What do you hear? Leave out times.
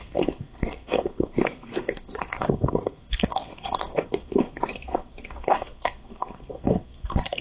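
Close-miked chewing of a frozen rice-cake ice cream (Baskin-Robbins ice jeolpyeon with white bean paste): steady wet chewing with many short sharp mouth clicks throughout.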